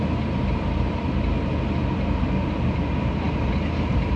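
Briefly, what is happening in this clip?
Steady low engine rumble heard from inside a vehicle's cab.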